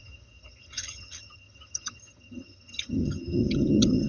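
Close-miked mouth sounds of a person chewing a handful of rice and leafy greens, with a few sharp wet clicks and smacks. About three seconds in, a loud low rumble sets in and stays. A faint steady high tone runs underneath.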